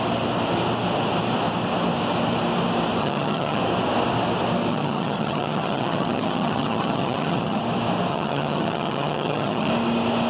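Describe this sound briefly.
CPTM electric commuter train at the platform: a steady rushing noise with a low electrical hum that fades in and out.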